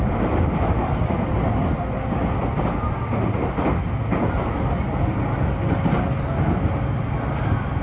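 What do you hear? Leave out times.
Steady running noise inside a moving electric train: the rumble of wheels on rail, with a few sharp clacks as the wheels pass over rail joints or points.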